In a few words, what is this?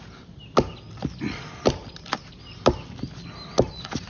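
knife batoning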